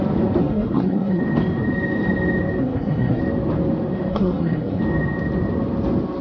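Narrow-gauge steeple-cab electric locomotive running along the track, with a steady hum under the running noise and its wheels clicking over rail joints every second or so. A thin wheel squeal comes and goes between about two and six seconds in.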